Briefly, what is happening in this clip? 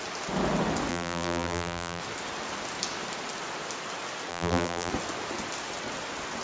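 Steady rain falling, heard as an even hiss throughout.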